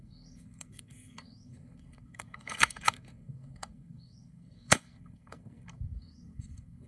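Scattered plastic clicks and taps as foam darts are handled and pushed into the muzzle of a plastic toy dart pistol, with a few clicks close together about three seconds in and one sharp click about five seconds in.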